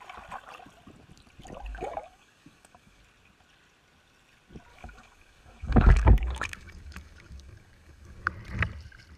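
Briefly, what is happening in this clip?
A GoPro camera in its waterproof housing under the water of a trout pond.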